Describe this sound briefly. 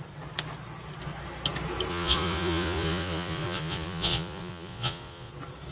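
Irregular light clicks and taps of fingernails picking at and peeling hardened 3D-pen plastic filament off a flat sheet, over a low steady hum.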